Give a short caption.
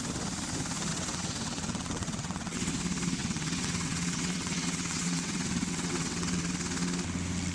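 KUH-1 Surion twin-turboshaft helicopter running with its rotors turning: a steady low hum with a high turbine whine.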